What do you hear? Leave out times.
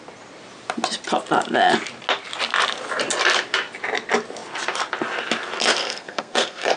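Handling of paper craft pieces.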